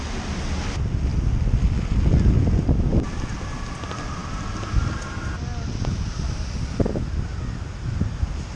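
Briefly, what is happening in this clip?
Gusty wind buffeting the microphone: a loud, rough low rumble that surges and eases.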